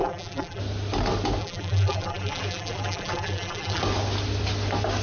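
Wooden spoon stirring and scraping a thick spice paste in a large aluminium pot, with a few sharp knocks of the spoon against the pot, the loudest just after the start, over a steady low hum.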